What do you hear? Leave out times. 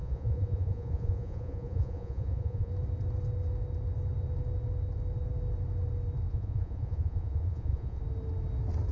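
Cabin noise of an Airbus A321neo on final approach.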